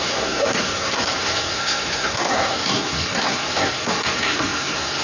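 Red-handled hand pliers working on microwave oven wiring: irregular sharp metallic clicks and snips, the loudest about halfway through.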